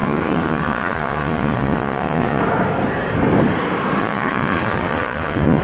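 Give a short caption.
Aircraft engine noise across an airfield.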